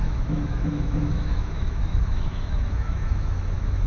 台北市中山區圓山里 - Standing next to the temple
Standing next to the temple, Temple chanting voices, Aircraft flying through, Birds singing, Binaural recordings, Zoom H4n+ Soundman OKM II